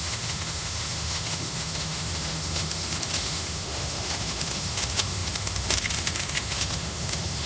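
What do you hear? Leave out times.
Fried tilapia pieces sizzling in hot oil in a pan, over a steady low hum.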